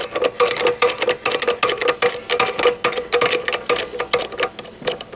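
Hydraulic panel lift being pumped by its handle: a quick run of light clicks and ticks, with a short squeak about twice a second.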